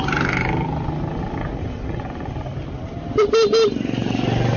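Motorcycle tricycle engine running steadily while riding along a street. About three and a half seconds in, a horn gives three quick beeps.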